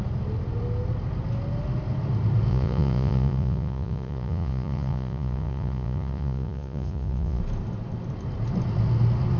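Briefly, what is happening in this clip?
1998 MAN NG 313 articulated bus on the move, its six-cylinder diesel engine running with a steady low drone.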